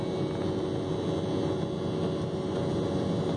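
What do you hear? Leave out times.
Steady cabin drone of a jet airliner in its climb after takeoff: turbofan engine and airflow noise with a steady hum of several tones.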